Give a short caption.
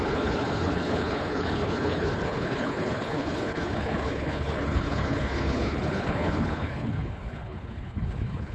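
A 2003 JCB 3CX backhoe loader's four-cylinder diesel engine runs steadily while the backhoe arm and stabilisers are worked hydraulically.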